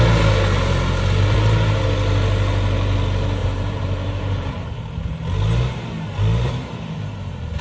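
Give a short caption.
Kubota M6040 tractor's four-cylinder diesel engine working under load as it pulls a disc plough through sand. The engine note rises and falls repeatedly.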